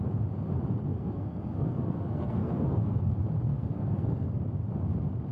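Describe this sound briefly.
Wind rushing over the microphone and road rumble from a BMW R 1250 GS Adventure motorcycle riding a gravel road.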